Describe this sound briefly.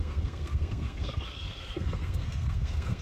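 Wind buffeting the microphone in a low, uneven rumble.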